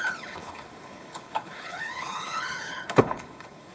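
Door hinge creaking in squeaky, rising glides as a door swings open, followed a little after three seconds by a single loud thud.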